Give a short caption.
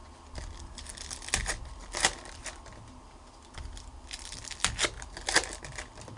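Foil wrappers of Panini Illusions football card packs being torn open and crinkled. The rips and crackles are faint and come in scattered clusters.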